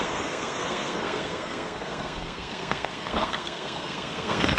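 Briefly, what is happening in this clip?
Steady rush of a flowing river.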